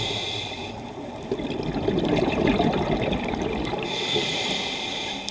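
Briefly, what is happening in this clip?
Scuba diver breathing through a regulator underwater: a short hissing inhale.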